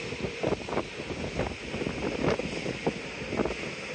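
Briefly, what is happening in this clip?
Wind buffeting the microphone on a ferry's open deck at sea, in irregular gusty thumps over a steady rushing hum from the ship.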